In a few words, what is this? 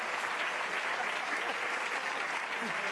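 audience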